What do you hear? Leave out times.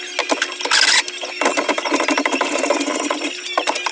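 Hand plane shaving a piece of wood held in a vise: three long rasping strokes separated by short pauses.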